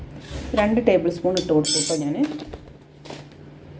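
Stainless steel kitchen vessels clinking: a few short metallic clinks, the brightest and most ringing about two seconds in and another just after three seconds.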